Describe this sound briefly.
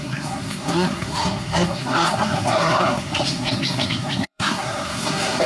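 Water splashing and dripping as raw beef is washed by hand in a steel bowl.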